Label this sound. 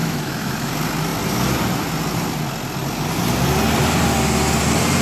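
car engine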